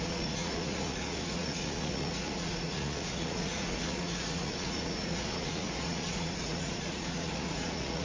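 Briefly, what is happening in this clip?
Small-block Chevy 383 stroker V8 running steadily on the engine dyno, loud and even with no revving.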